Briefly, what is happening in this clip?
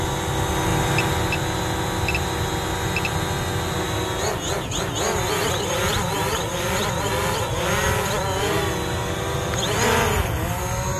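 DJI Mavic Pro quadcopter flying in sport mode on 8331 low-noise propellers: a multi-toned propeller whine.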